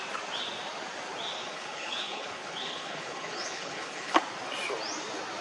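Forest ambience: a steady hiss with a bird's short high call notes repeating about once or twice a second, the later notes pitched higher. Two sharp clicks, the loudest sounds, come near the end.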